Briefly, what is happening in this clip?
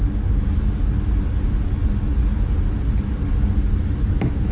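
Steady low rumble with a constant hum.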